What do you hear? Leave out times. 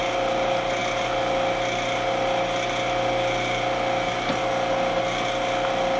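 Metal lathe running with a steady whine while it machines out the inside of a piece of tubing.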